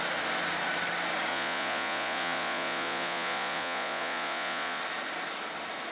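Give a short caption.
Class 150 Sprinter diesel multiple unit pulling away from a platform, its underfloor diesel engines working under power.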